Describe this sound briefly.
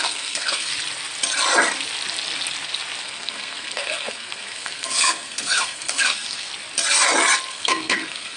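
Sliced onions frying in hot oil in a metal kadai with dried red chillies and nigella seeds, sizzling steadily as they are browned. A spatula scrapes and stirs against the pan in short clusters of strokes.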